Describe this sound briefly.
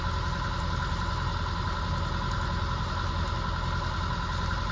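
Inboard diesel engine of a hire motor cruiser running steadily under way, heard from inside the wheelhouse: an unchanging low rumble with a steady mid-pitched hum over it.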